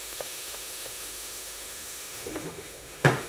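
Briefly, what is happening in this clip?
A spatula stirring boiled dal mash (urad dal) through a frying masala in a pan.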